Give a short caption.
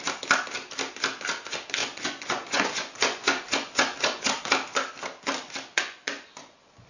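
Deck of tarot cards being shuffled by hand.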